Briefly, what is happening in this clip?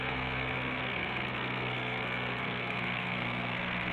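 Super Cub LP's motor and propeller heard from a camera on the plane in flight, with wind rush.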